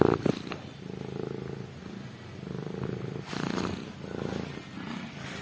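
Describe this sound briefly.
Kittens purring steadily, with a few sharp clicks.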